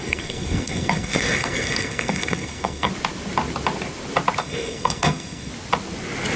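Plastic bottom cover of an Asus ROG Strix G15 laptop being pressed down, with a series of small irregular clicks and snaps as its clips seat, the loudest about five seconds in. The clicks are the sign that the panel is locking into place.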